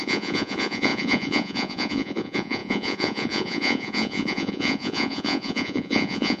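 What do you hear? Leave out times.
Fingers scratching and tapping fast on a round wooden plate, a dense unbroken run of rapid strokes with no pauses.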